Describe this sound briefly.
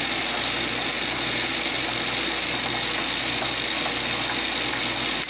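A small metal lathe running steadily while a drill bit in the tailstock bores into brass bar stock, a constant motor whine with several high steady tones.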